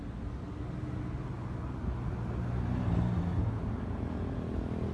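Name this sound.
motorcycle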